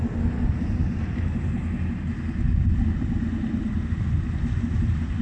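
A motorboat's engine running as it crosses the harbor, a low steady drone, with wind buffeting the microphone.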